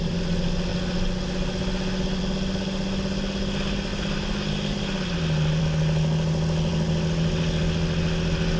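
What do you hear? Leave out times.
John Deere 8430 tractor's six-cylinder diesel engine running steadily on the road, heard close over the hood.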